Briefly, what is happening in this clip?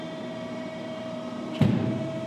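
Finn-Power hydraulic crimping machine running with a steady hum as its radial dies close in on a roll of paper.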